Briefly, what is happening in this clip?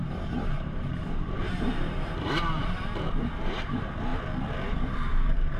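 Dirt bike engine running and revving up and down while ridden over rough trail, its pitch rising and falling.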